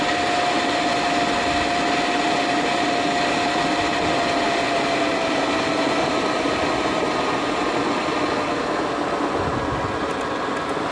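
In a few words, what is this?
food processor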